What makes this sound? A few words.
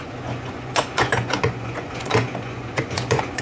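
metal parts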